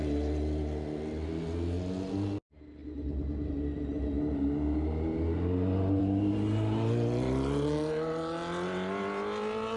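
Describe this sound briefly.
2004 Kawasaki ZX-10R's inline-four engine accelerating through the gears.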